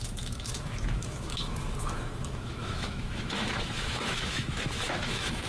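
Water running from a sink faucet and splashing as hands are washed under it. From about three and a half seconds in, a paper towel rustles and crinkles in a handful of sharper strokes as the hands are dried.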